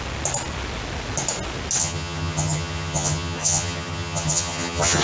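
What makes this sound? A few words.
packaging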